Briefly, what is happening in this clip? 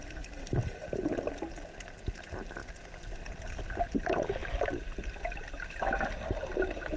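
Muffled underwater sound heard through a GoPro's waterproof housing: water sloshing and bubbles gurgling.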